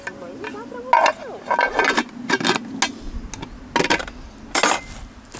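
Metal camp cookware clinking and clattering: mess tins and pot lids knocked against each other and the grill over a campfire, a string of sharp clinks, the loudest about a second in and again near the end.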